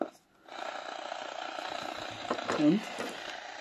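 Selga-404 portable AM transistor radio coming on as its 9 V battery is connected: a steady hiss of static from its small loudspeaker starts under a second in and keeps on, showing the set has power and is receiving.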